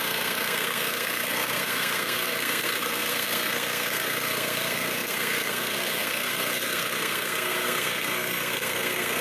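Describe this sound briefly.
Small engine of a walk-behind sugarcane cutting machine running steadily at a constant speed.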